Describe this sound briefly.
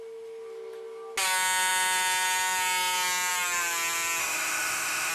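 Pneumatic air hammer buzzing as it drives a copper ground rod into the ground, running in long bursts with its pitch drifting up and down.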